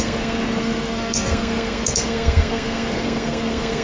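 A few faint computer mouse clicks, two of them close together about halfway through, over a steady low electrical hum, with a soft low thump just after.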